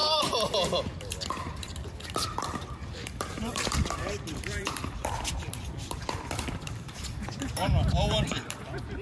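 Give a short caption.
Pickleball paddles striking a plastic ball and the ball bouncing on the hard court: sharp, irregularly spaced pops.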